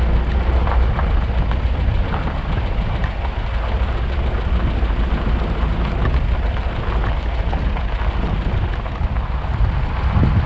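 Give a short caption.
Vehicle driving on a gravel road: a steady low engine rumble with road noise from the tyres.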